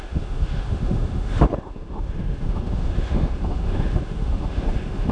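Wind buffeting the microphone of a camera on a road bike descending at speed: a loud, gusty low rumble mixed with road noise. A short knock comes a little under one and a half seconds in.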